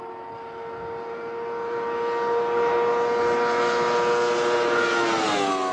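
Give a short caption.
Single-seater formula race cars with high-revving 600 cc motorcycle engines passing at speed, each engine note dropping in pitch as the car goes by, several passes in turn.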